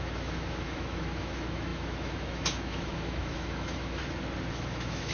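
A black nylon belt bag being handled and turned over, giving faint fabric rustling and one sharp click about two and a half seconds in, with a couple of fainter clicks near the end, over a steady low hum.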